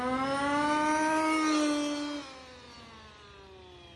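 A 1/5-scale FG Formula One RC car's small petrol two-stroke engine screams at full throttle as the car speeds past. The high engine note climbs as the car approaches, then drops sharply about two and a half seconds in and falls away in pitch as the car moves off.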